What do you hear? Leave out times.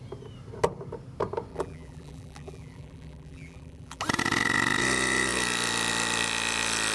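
Battery-powered hydraulic press tool crimping ZoomLock press fittings onto copper refrigerant line.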